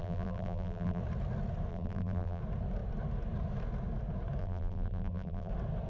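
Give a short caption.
Steady low rumble of wind buffeting a bike-mounted GoPro's microphone, mixed with road and car traffic noise while riding in traffic.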